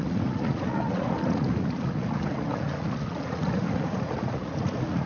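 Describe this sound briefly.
Steady wind rumbling and buffeting on the microphone over open, choppy water.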